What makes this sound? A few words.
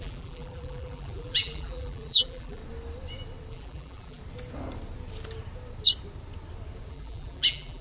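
seed finch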